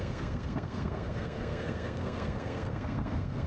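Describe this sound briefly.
ATV engine running at speed on a gravel road, its pitch drifting up and down a little with the throttle, over a steady rush of wind and tyre noise.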